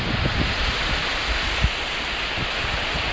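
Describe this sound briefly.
Heavy tropical downpour falling on the ground and road, a steady dense hiss of rain, with irregular low thumps through it.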